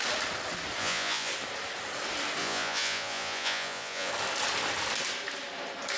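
Steady noisy din of an indoor airsoft game, broken by scattered sharp clicks and taps, one standing out about a second in.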